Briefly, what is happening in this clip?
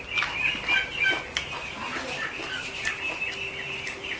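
Birds chirping steadily in the background, a fast unbroken run of high chirps, with scattered sharp clicks and smacks from fingers pulling apart roast chicken.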